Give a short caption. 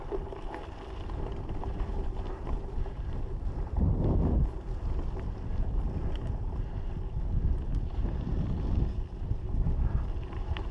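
Mountain bike riding fast over a rutted dirt track: wind rumbling on the microphone together with tyre and frame noise.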